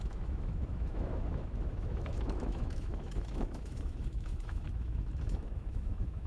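Mountain bike riding down a rough dirt trail: the bike rattles and clicks irregularly over the ground. Wind buffets the microphone with a constant low rumble.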